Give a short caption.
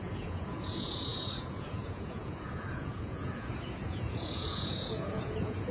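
Insect chorus.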